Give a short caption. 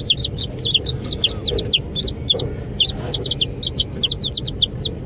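Baby chicken chicks peeping.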